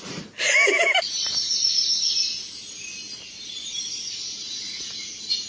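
Small birds chirping, a steady high twittering that sets in about a second in, preceded by a short pitched cry.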